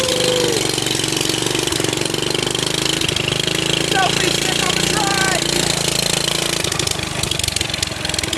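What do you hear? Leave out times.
Small engine of a mini trike running while it is ridden, its low note weakening and returning a few times.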